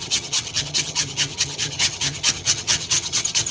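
Raw potato being grated on a handheld metal grater: a wet rasping scrape in rapid repeated strokes.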